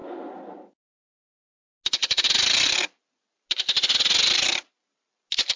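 Small magnetic balls rubbing softly under the fingers, then snapping together in three bursts of rapid clicking as a sheet of balls is laid down onto another layer. Each burst lasts about a second and is loud.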